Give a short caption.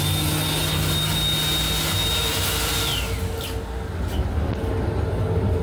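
Metro-North M7 railcar toilet flushing.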